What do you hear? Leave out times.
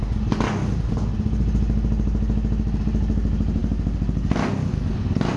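Yamaha XT 660's single-cylinder four-stroke engine running through a newly fitted TRS aftermarket exhaust: it idles, is revved in a string of short, quick throttle blips.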